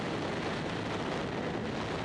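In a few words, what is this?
wind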